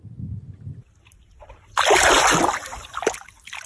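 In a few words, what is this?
water splashing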